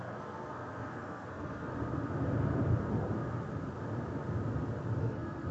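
Thunder rumbling low and continuously, swelling about two seconds in, loudest around the third second, and rolling on after it.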